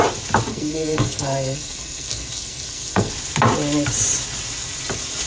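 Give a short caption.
Diced ham and onions sizzling steadily in butter in a wok. Half a dozen sharp clacks of a spatula against the pan as the ham is pushed in and stirred.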